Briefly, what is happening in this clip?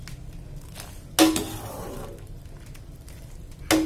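A metal ladle and a wire-mesh strainer scooping boiled banana heart out of a large steel pot of cooking water, with scraping and sharp knocks of metal on the pot.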